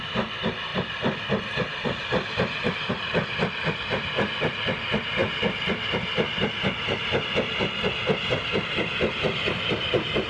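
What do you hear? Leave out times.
WD Austerity 2-8-0 steam locomotive 90733 working a freight train, its chimney exhaust beating steadily.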